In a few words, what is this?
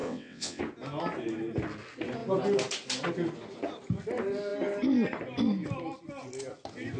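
shouting voices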